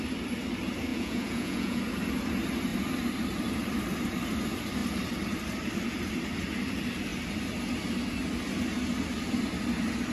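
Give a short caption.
Container freight train's flat wagons rolling past on the rails, a steady rumble.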